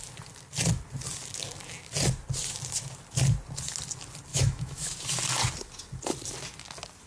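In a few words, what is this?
slime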